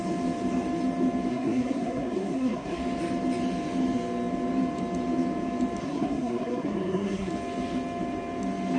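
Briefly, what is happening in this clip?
CoreXY conveyor-belt 3D printer running a print.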